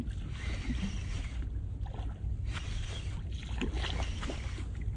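Steady low rumble of wind and water around an inflatable boat, with faint ticks of a spinning reel being wound in as a hooked perch is brought to the surface.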